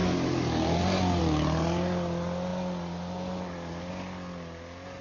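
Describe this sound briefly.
Classic VW Beetle's air-cooled flat-four engine pulling hard up a steep muddy climb, its steady note growing fainter as the car moves away.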